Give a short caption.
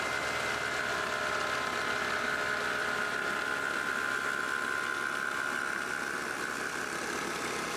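Massey Ferguson 240 tractor's three-cylinder diesel running steadily, driving a flour mill (atta chakki) through its PTO shaft and flat belt.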